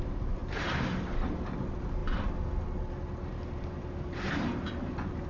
herne-wanne - schrottverladung am rhein-herne-kanal